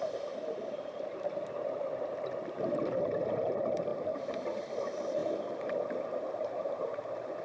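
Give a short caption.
Scuba diver breathing through a regulator, heard underwater.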